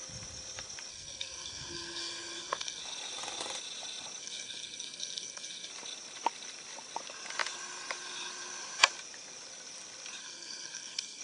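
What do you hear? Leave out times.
A steady, high-pitched chorus of evening insects, several layers of buzzing trills at once.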